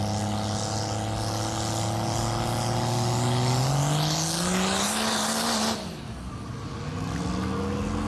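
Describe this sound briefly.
Truck engine working hard under load as a lifted truck is dragged out of deep mud. It runs steady.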